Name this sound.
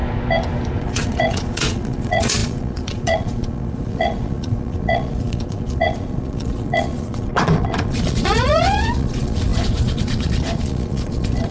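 clock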